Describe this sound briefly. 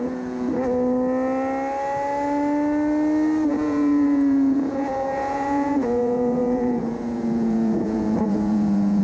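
Suzuki GSX-R1000 K8 inline-four running through an aftermarket Cobra dual exhaust while riding.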